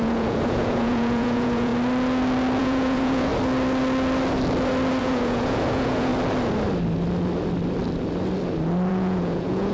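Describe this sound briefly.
Wot4 Foam-E electric model plane's motor and two-blade propeller running under power through takeoff and climb, a loud steady drone picked up close by the camera on the wing, with rushing air noise.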